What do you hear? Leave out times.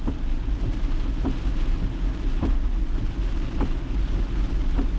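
Heavy rain pattering and ticking on a moving car's windshield and roof over a steady low road rumble, heard from inside the car.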